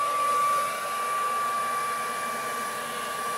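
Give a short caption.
Handheld blow dryer running steadily: rushing air with a steady high whine from the motor.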